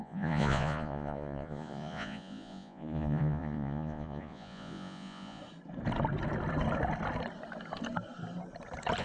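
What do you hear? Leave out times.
Scuba diver breathing through a regulator underwater.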